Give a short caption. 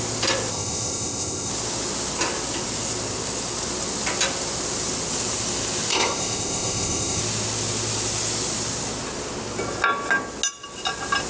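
Metal tongs clicking and clinking against gas grill grates as raw marinated chicken breasts are laid on one by one.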